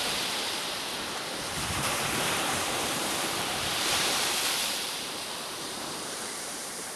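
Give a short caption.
Ocean surf breaking and washing up the beach, a steady rush that swells as each wave comes in and eases between them.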